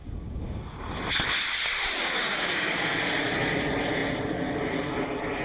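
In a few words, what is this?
rocket motor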